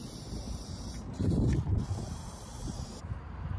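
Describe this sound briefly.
WD-40 aerosol can spraying in a long hiss.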